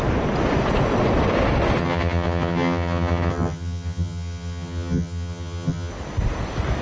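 Wind buffeting a camcorder microphone outdoors: a dense rushing rumble that cuts off suddenly about halfway, followed by a few low thumps of gusts striking the mic.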